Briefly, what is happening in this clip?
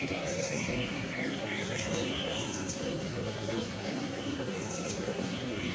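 Small birds chirping repeatedly over faint outdoor background noise, with a faint steady hum underneath.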